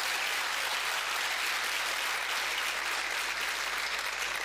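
Applause: many people clapping steadily, including the choir on stage, after a performer is introduced.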